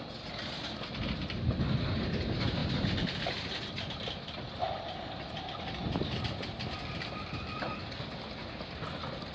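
Freight train of tank cars and steel coil cars rolling past a level crossing, a steady rumble with the wheels clicking over the rail joints.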